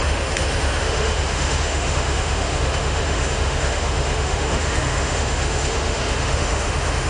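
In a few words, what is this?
vehicle engine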